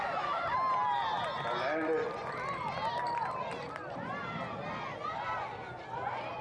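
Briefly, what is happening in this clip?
Many voices shouting and yelling at once, overlapping throughout: a football crowd and sideline players calling out while a play is run.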